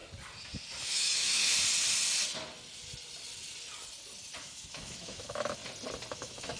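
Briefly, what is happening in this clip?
Small narrow-gauge steam locomotive hissing steam as it runs slowly along the track.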